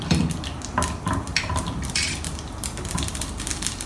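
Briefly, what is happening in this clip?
Mustard and fenugreek seeds sizzling in hot oil in a nonstick frying pan, crackling with many quick pops: the first stage of tempering (tadka).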